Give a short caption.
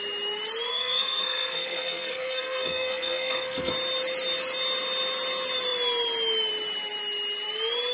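Airbot Supersonics 3.0 cordless stick vacuum switched on, its motor spinning up to a steady high whine.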